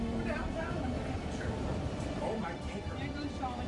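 Steady running rumble of a REM light-metro train heard from inside the car, with passengers' indistinct chatter over it.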